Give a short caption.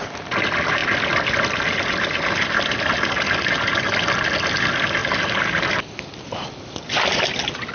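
Bunches of carrots with leafy tops rustling and thudding as they are handled and piled into a large metal vessel, broken by scattered rustles.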